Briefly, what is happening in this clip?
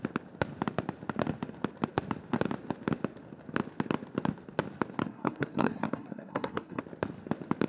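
Fireworks display.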